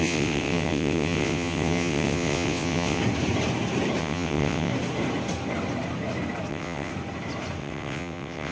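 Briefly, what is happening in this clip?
A slow-moving train, a CC 201 diesel locomotive with a KRDI diesel multiple unit, rolling past close by.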